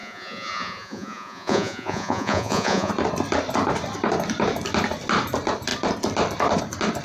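A spoon beating thick cream in a steel pot, a rapid, irregular clatter of knocks against the pot that starts suddenly a couple of seconds in. The cream is stiffening as it is churned into butter.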